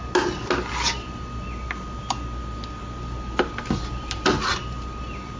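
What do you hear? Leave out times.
Plastic measuring cup tapping and scraping against a metal muffin tin as bean batter is scooped into the cups: scattered clinks and knocks.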